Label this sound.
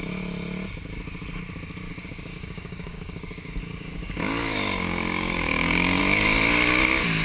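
dirt bike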